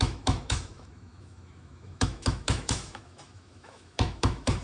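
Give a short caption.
Long green beans being smashed with a metal meat tenderizer on a plastic cutting board.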